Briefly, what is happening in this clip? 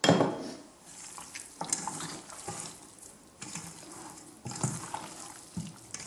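Hands mixing raw chicken pieces with spices in a stainless steel bowl: faint, irregular wet squelches and slaps of the meat.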